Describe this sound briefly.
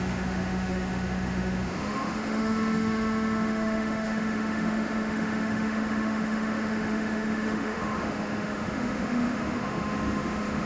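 Rear-loader garbage compactor truck's diesel engine idling.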